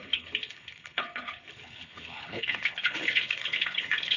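Battered tempeh frying in hot oil in a wok, crackling and sizzling, with knocks of a metal spatula against the wok near the start and about a second in. The sizzling grows louder about two and a half seconds in as a fresh batch of tempeh cooks in the oil.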